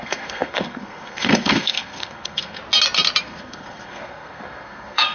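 Aluminium camp-stove pans being handled: a series of knocks and clinks of metal cookware, ending in a clink with a short metallic ring near the end.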